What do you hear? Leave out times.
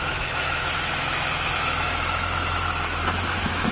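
Ram 3500 pickup truck's engine idling steadily.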